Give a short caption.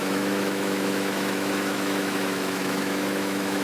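Briggs & Stratton 675EXi single-cylinder engine on a Husqvarna LC221A AWD walk-behind mower, running at a steady speed.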